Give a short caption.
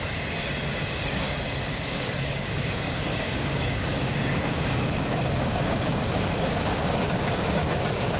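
Freight train of autorack cars rolling past: steady noise of steel wheels on rail, with faint high-pitched wheel squeal.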